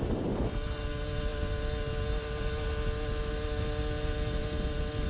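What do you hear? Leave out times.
Two-stroke single-cylinder engine of a kitted Puch Maxi Luxe moped with an expansion-chamber pipe, running at steady revs while cruising, over a constant low wind rumble on the microphone.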